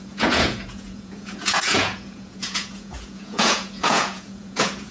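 Knocks and clatters of kitchen things being moved about in cupboards: about five separate bumps, the loudest two close together a little past the middle.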